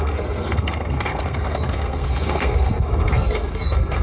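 Small clicks and knocks from the plastic armor of a Shadow Trooper costume being handled as gloved hands work the snaps on the forearm and hand plates, with one sharp click about two and a half seconds in.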